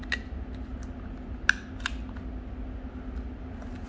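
A few short, sharp clicks of a Nokia 6680 mobile phone being handled, the loudest about one and a half seconds in, over a low steady hum.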